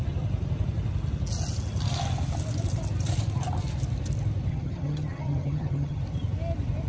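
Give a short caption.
Busy outdoor street-market ambience: a steady low rumble of traffic with people talking in the background.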